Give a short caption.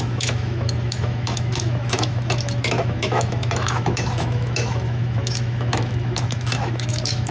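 A metal spoon stirring clams and mussels in their shells in a frying pan, clinking and scraping against the pan and the shells in many irregular clicks, over a steady low hum.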